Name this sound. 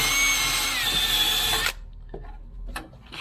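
drill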